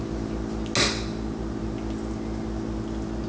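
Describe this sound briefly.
Steady low electrical hum in a kitchen.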